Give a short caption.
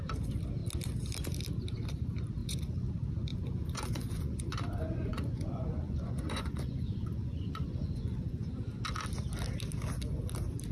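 Chicken eggshell being cracked and peeled away by fingers.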